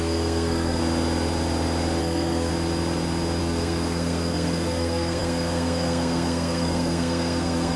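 Cessna 172 Skyhawk's piston engine and propeller droning steadily in the cockpit during flight, with a faint high steady whine above the drone.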